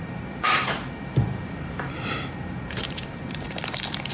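A single sharp knock about half a second in. From about three seconds in, a plastic bag crinkles and rustles as it is handled, getting busier toward the end.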